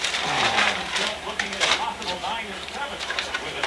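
Indistinct, quiet conversation among several people in a room, over a faint steady hum.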